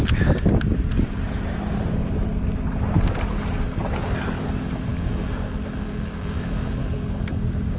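Wind buffeting the microphone over a steady low hum from the boat's bow-mounted electric trolling motor.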